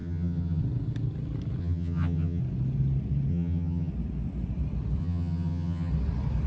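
A motor vehicle's engine running steadily, a low drone that stops abruptly near the end.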